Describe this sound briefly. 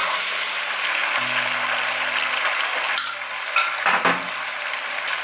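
Lamb and silver beet sizzling steadily in a frying pan while they are stirred and tossed, as the leaves cook down and give up their water.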